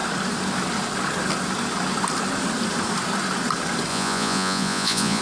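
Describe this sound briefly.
Steady rushing of water swirling in a whirlpool and draining down its vortex hole.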